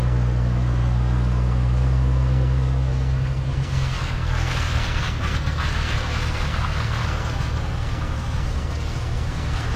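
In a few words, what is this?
car engine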